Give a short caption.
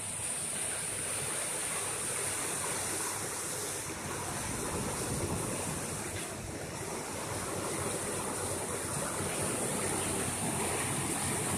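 Waterfall swollen with snow melt at full flow, a loud steady rush of falling water.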